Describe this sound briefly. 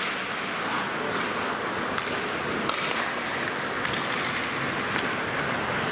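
Live sound of an ice hockey drill: a steady hiss of skate blades cutting the ice, with scattered sharp clicks of sticks and puck.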